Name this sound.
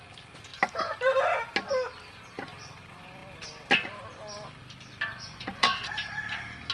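chicken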